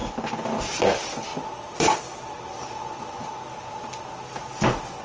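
A basketball thumping against hard surfaces in a small room: three sharp knocks, about a second in, a second later, and near the end.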